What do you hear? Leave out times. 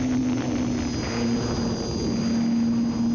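Solar-powered model airplane's electric motor and propeller running in flight, heard from on board as a steady drone, with air rushing past the airframe.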